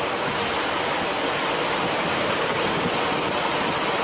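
Steady road and wind noise from a moving vehicle: an even rushing hiss with a faint steady hum.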